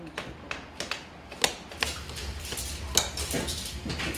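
Light, irregular clicks and taps of small hand tools on a workbench as brush hair is sorted and mixed by hand, over a low steady hum that comes in about two seconds in.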